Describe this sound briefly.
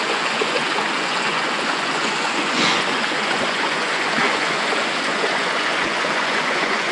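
Small shallow creek running steadily over stones at a ford, an even rush of water, with a few faint short knocks now and then.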